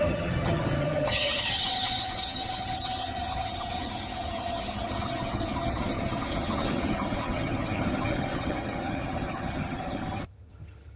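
Locomotive-hauled double-deck regional train running: a loud hiss with a whine that falls slowly in pitch. The sound changes abruptly about a second in and cuts off sharply near the end.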